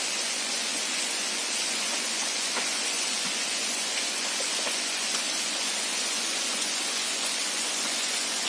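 Steady, even hiss with a few faint clicks scattered through it.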